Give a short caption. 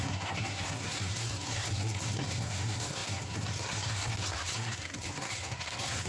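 Twin-shaft plastic shredder's cutter discs crunching and cracking hard plastic scrap, with a continuous clatter of breaking pieces over the steady low hum of the drive.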